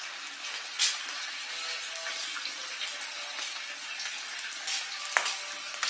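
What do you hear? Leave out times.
Trash fire burning.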